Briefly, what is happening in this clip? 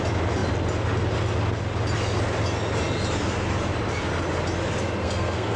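Double-stack intermodal freight cars of a CN train rolling past at close range, their steel wheels on the rails making a steady rumble.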